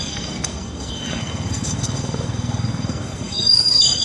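Baby macaque giving high-pitched squeals: a faint short one at the start and a loud one of about half a second near the end, with low scuffling noise on the dry ground in between.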